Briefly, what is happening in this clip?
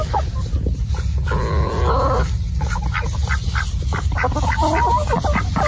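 Geese and ducks calling.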